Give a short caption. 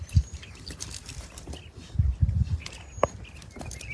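Soft low thumps and rustling as a nylon mesh fishing net is pulled and gathered by hand over dirt.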